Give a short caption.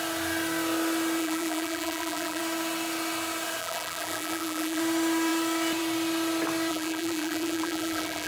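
Electric orbital sander running steadily with an even, high whine as its pad works across a wooden tabletop with an epoxy resin strip.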